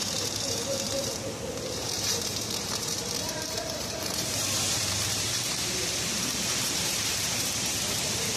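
Electric arc welding: a steady crackling hiss from the arc. It cuts off suddenly near the end.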